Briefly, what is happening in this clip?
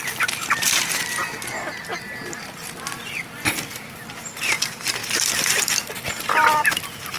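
Free-range chickens clucking.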